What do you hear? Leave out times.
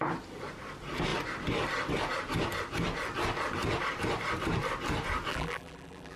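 A kitchen knife chops chives on a wooden cutting board in fast, even strokes, and the chopped chives are scraped off with one brief scrape. Fine, quick ticking follows as salt and pepper go in. Irregular thumps and squelches come last as the minced beef is mixed in a glass bowl.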